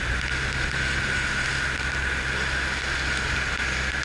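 Steady low hum of a motorboat's engine running under way, mixed with wind and water noise and a few faint ticks.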